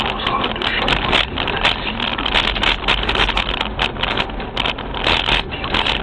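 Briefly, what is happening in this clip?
Steady noise of a vehicle driving along a town street, heard from inside: engine and tyre rumble with an even hiss.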